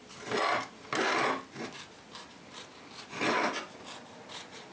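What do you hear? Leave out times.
A knife sawing into the side of a baked chocolate sponge cake, making rasping scraping strokes.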